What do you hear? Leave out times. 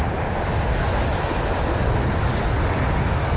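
Sea surf washing and breaking against shoreline rocks, with wind buffeting the microphone.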